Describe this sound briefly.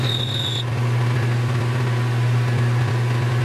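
Metal lathe running, its tool cutting a shallow pocket into aluminum soft jaws, with a steady low motor hum.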